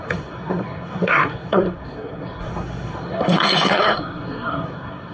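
Metal hook-race parts of a Usha Stitch Magic sewing machine clicking and clinking as they are handled. There are a few sharp clicks in the first two seconds, then a louder metallic clatter about three and a half seconds in.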